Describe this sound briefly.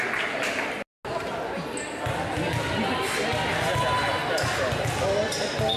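Noise of a volleyball match in a gym. Spectators and players shout and cheer over one another, and the ball repeatedly slaps off hands and thumps on the hardwood floor, all echoing in the large hall.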